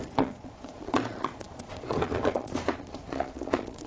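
A screwdriver backing out the cover screws of a plastic LED bulkhead light, with irregular small clicks and brief scrapes of the tool against the screw heads and plastic housing.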